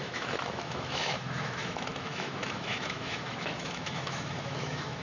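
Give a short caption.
Scissors snipping through a sheet of coloured paper in short, irregular cuts, with the paper rustling as it is turned.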